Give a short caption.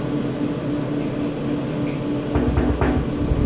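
Steady hum and cooling-fan noise from a live power amplifier rig.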